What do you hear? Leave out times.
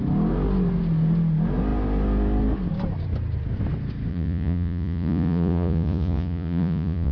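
Side-by-side off-road buggy engine, heard from the cockpit, revving up and dropping back again and again as the throttle is worked over a bumpy track.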